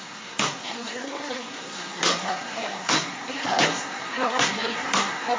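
A basketball dribbled on a concrete floor: six sharp bounces at uneven intervals, a second or less apart after the first.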